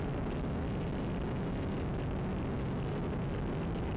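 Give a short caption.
Syma X5C quadcopter's small brushed motors and propellers whirring steadily, recorded very loud by the drone's own onboard camera, with a hum whose pitch wavers slightly.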